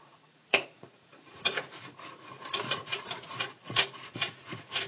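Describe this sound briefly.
Hobby knife blade scraping along a 3 mm carbon fiber rod in spells of rapid, scratchy strokes, with a few sharp clicks between them.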